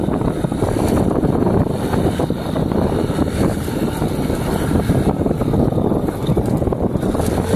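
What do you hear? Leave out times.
Motorcycle engine running steadily while riding a rough dirt trail, mixed with frequent knocks and rattles as the bike goes over the ruts.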